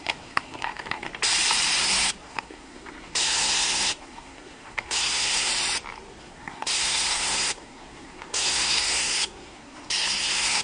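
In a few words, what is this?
spray bottle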